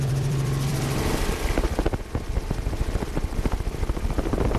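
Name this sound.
helicopter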